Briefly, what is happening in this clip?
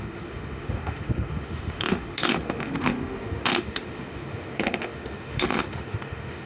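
Metal Beyblade spinning tops whirring and rattling inside a plastic bowl, with sharp clacks as they strike each other and the rim. The clashes come in scattered clicks.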